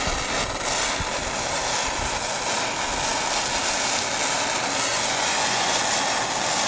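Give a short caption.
Handheld gas torch burning with a steady hiss while its flame scorches the live edge of a wooden slab.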